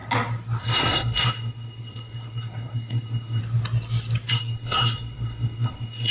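A person slurping a forkful of instant noodles about a second in, then chewing quietly. A metal fork clicks lightly against the bowl, with one sharper clink about five seconds in.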